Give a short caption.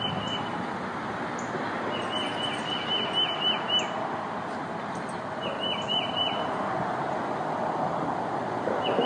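Songbirds scolding a perched red-shouldered hawk, a mobbing alarm.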